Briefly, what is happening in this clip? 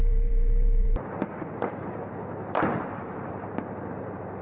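An armoured vehicle's engine running steadily with sharp gunshot cracks over it.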